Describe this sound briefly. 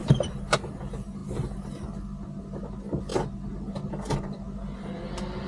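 A steady low mechanical hum runs under a handful of sharp knocks and rustles from someone moving about inside a truck cab and lying down in the sleeper berth.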